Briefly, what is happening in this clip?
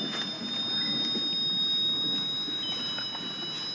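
Thin high sustained tones from a sound installation.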